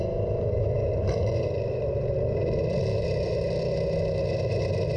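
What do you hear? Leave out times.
Exhaust of a cammed Chevrolet Camaro SS V8 through an MBRP aftermarket exhaust, heard right at the rear bumper while the car is driven: a loud, steady exhaust drone.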